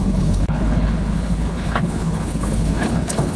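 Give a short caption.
JCB backhoe loader's diesel engine running steadily under load.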